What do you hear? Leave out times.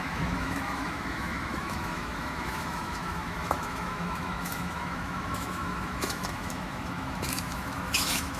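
Steady faint outdoor background hum with scattered light crackles and clicks of footsteps on dry leaf litter.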